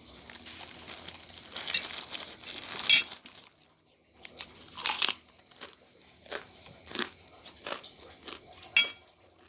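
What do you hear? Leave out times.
A person eating a rice meal with a metal spoon on a ceramic plate.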